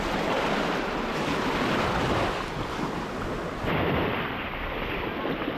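Sea waves washing in and breaking over a sandy shore, a steady rush that swells and eases. The sound drops away shortly before the end.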